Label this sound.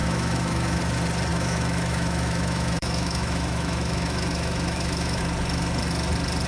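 hum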